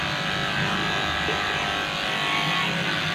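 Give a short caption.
Cordless electric pet clipper running steadily as it shaves a dog's coat.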